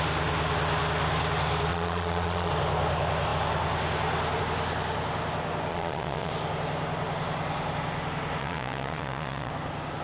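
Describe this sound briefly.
Scania T142E 420's straight-piped V8 diesel driving past.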